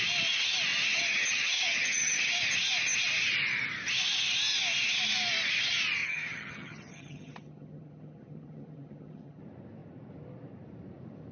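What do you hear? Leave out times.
Power sander grinding a tire's rubber sidewall smooth to prepare it for glued-on letters, with a high wavering squeal.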